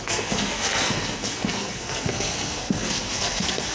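Footsteps on a hard floor, a series of uneven knocks at about walking pace, with a short rustle about a second in.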